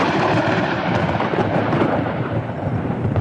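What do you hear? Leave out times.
Loud thunder from a very close lightning strike, a long rolling rumble.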